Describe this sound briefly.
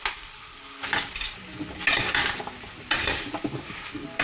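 Raw chunks of swede, carrot and potato stirred with a spoon in a large stainless-steel pot, scraping and knocking against the metal, over a faint sizzle of butter.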